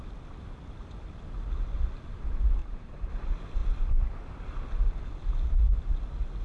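Wind gusting on the microphone in low rumbling surges, strongest in the middle, over the steady rush of shallow river current.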